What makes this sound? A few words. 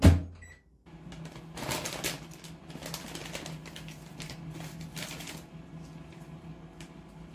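microwave oven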